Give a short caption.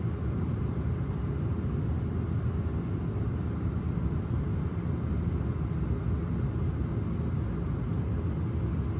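Cabin noise of a Bombardier Dash 8 Q400 in descent to landing: its two Pratt & Whitney Canada PW150A turboprops give a steady, loud, low propeller drone, heard from inside the cabin.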